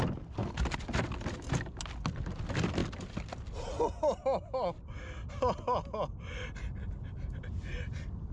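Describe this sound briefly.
Fishing gear being handled on a kayak: a landing net and wire tool knock, clack and rattle against the hull in a string of sharp knocks.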